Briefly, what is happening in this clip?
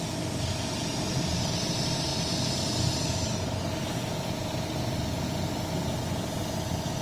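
Steady machine hum with a constant mid-pitched tone.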